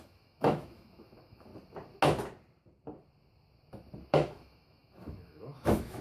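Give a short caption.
Hollow plastic clunks and knocks from a Polaris Sportsman 400 ATV's front plastic body panel being pushed and shifted into place over the frame: about six separate knocks at uneven intervals.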